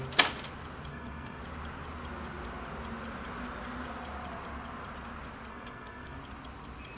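A clock ticking steadily and faintly in a quiet room, a few even ticks a second. Two louder clicks come just before the ticking settles in.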